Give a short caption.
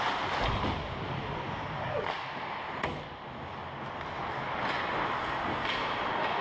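Ice hockey play close to the net: skates scraping the ice.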